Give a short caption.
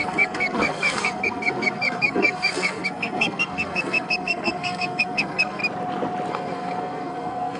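An osprey calling.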